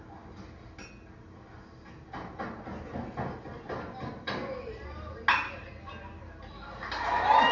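An aluminum baseball bat pings sharply once as it meets a pitch, a little past halfway through, amid spectators' voices. The crowd then breaks into loud cheering and shouting over the last second or so.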